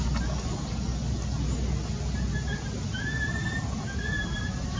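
Outdoor ambience with a steady low rumble, and from about halfway through a run of four or five short, thin whistled calls, each about half a second long.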